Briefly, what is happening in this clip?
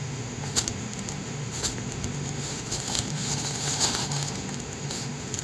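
A cat shifting inside a plastic bag on a bed of newspaper, crinkling the plastic and rustling the paper in irregular bouts.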